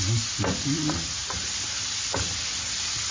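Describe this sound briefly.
Sliced onion and garlic sizzling steadily in a nonstick frying pan while a spatula stirs and scrapes through them.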